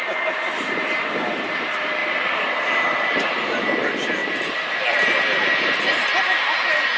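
Airbus A330 airliner's twin turbofan engines running as it rolls along the runway: a steady high whine over a rushing noise, the whine sinking slightly in pitch.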